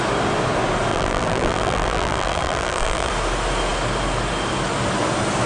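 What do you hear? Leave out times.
Steady city traffic noise: road vehicles on the street below the elevated line mixed with a Kaohsiung MRT train running away into the distance, with no sudden sounds.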